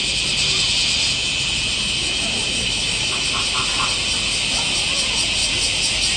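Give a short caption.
Loud chorus of cicadas buzzing in a fast, even pulsing rhythm.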